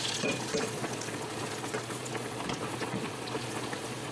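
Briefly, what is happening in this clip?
Egg-and-flour-coated fish cakes frying in hot oil in a stainless steel pan: a steady crackling sizzle, with a few sharp clicks of metal spoons against the pan as the cakes are turned.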